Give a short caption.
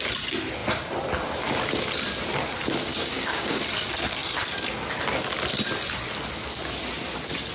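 Vacuum cleaner running with its floor tool worked over a coarse doormat, picking up scattered debris: hard bits click and crackle up the wand irregularly over the steady suction noise, a light crunch.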